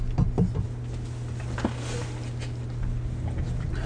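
Tabletop handling noise of trading-card packs and boxes: a few light knocks and clicks, with a brief rustle about two seconds in, over a steady low hum.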